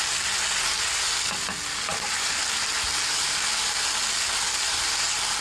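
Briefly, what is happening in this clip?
Snail meat frying in butter and olive oil in a frying pan: a loud, steady sizzle as it is stir-fried.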